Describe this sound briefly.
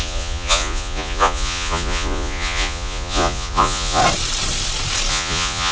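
Laccha paratha sizzling as it fries in a pan, with a few clicks and scrapes of a wooden spatula against the pan.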